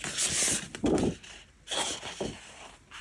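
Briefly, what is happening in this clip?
Sheets of 12-by-12-inch card-weight scrapbook paper rustling and swishing as they are lifted, flipped over and laid down on a tabletop.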